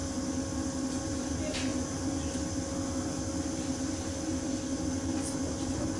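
Steady hum of a standing electric train's running equipment, holding a few constant tones over a low rumble, with a couple of faint clicks about one and a half and two and a half seconds in.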